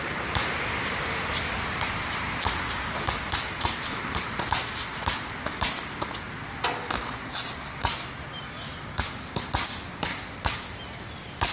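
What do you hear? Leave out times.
Basketball bouncing on a hard outdoor court.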